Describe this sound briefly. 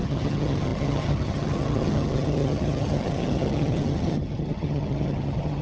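Steady rumble of a speed trike rolling fast down an asphalt road, its wheels grinding on the surface, with wind buffeting the microphone.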